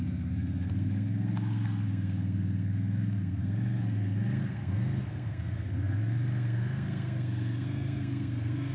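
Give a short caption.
Can-Am ATV engine running on a trail ride, its pitch rising and falling as the throttle is worked.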